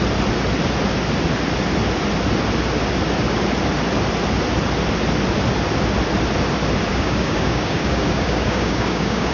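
Mountain stream water rushing over rocks, a steady, even noise.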